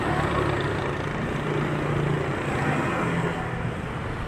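Road traffic on a bridge: motor scooters passing close by, a low engine hum over a steady rush of road noise.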